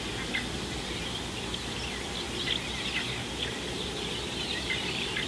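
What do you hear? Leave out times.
Many birds chirping and calling in a continuous chorus of short, high calls, over a low steady background rumble.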